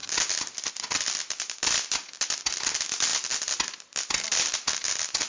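Fireworks going off: dense, rapid firecracker bangs and crackles running together with a hiss, easing briefly about three and a half seconds in.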